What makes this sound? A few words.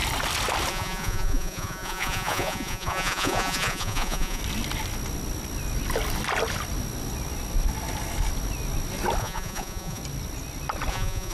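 fish splash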